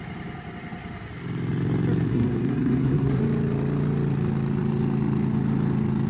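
Six-wheel amphibious ATV engine running under load as the machine churns through deep mud. It gets much louder about a second in and then holds steady.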